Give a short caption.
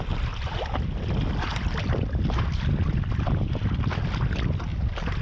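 Wind buffeting the microphone in a steady low rumble, over water slapping and splashing irregularly against the hull of a Sea Eagle 300x inflatable kayak sailing through choppy water.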